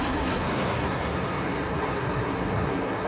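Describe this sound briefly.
Gentle ocean waves washing up onto a sandy beach, the surf rising and falling in slow swells.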